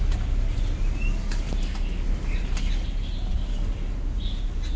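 Birds chirping now and then over a steady low rumble, with a few faint clicks.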